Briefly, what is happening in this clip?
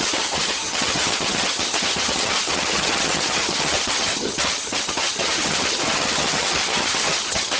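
Ground fountain firework spraying sparks.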